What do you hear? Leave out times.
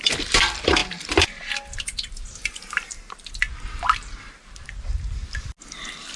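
Liquid sounds, pouring or sloshing, broken by sharp clicks and knocks, with a low rumble in places.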